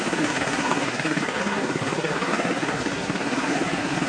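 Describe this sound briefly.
MH-60 Seahawk helicopter sitting on deck with its rotors turning: a steady, even turbine and rotor noise.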